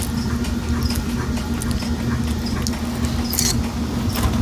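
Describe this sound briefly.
Argentine black and white tegu eating banana.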